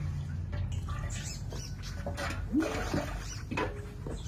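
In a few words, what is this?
rooster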